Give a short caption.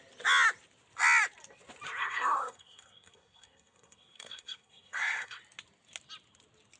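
House crows cawing harshly.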